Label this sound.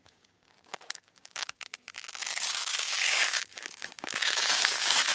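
velcro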